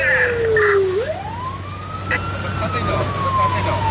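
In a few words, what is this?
siren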